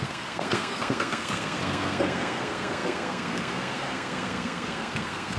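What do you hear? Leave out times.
A steady, even hiss.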